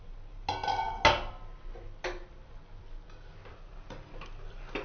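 Metal spatula clanking against a metal kadai, with a ringing clang about a second in and another a second later, then lighter taps and scrapes as thick curry is stirred.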